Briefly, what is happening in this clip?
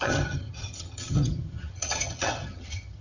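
Handling noise of a homemade wooden bar clamp: wooden bars and boards knocking and sliding against each other, with irregular clicks and taps as wing nuts are run down the threaded steel rods.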